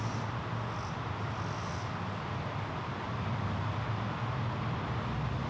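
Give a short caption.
Steady hum of road traffic from a busy road.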